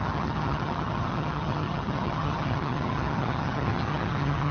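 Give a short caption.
A large vehicle's engine running steadily.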